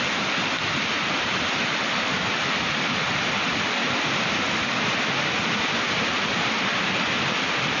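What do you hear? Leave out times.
A river in flood, muddy and swollen after heavy rain, rushing and churning around concrete bridge piers: a steady, loud rush of water.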